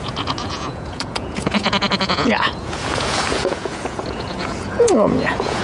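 A goat bleating: one quavering call about two seconds in, lasting about a second, with a few sharp clicks around it.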